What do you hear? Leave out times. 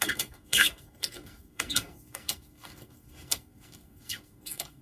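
Rubber handlebar grip being twisted and worked off a chrome motorcycle handlebar, giving a string of short, irregular clicks.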